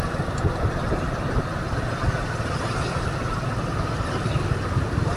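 Steady engine and road noise of a motorbike riding through street traffic, a continuous low rumble.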